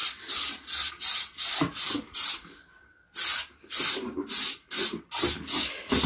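Trigger spray bottle of bathroom cleaner squirted in quick repeated sprays, about three a second, onto plastic vacuum-cleaner parts, with a short pause about halfway through.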